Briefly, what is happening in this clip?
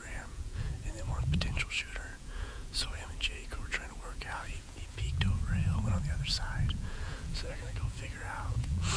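Wind buffeting the microphone in uneven low gusts, under a man speaking quietly, close to a whisper.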